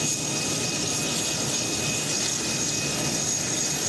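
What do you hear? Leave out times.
Sikorsky S-97 Raider compound helicopter running on the ground with its coaxial rotors and pusher propeller turning: a loud, steady turbine whine with several high, unchanging tones over a dense rush of rotor and propeller noise.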